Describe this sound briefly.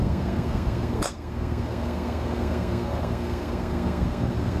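Wind buffeting the camera's microphone outdoors.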